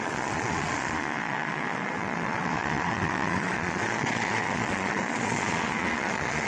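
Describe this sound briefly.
Steady background noise of distant road traffic.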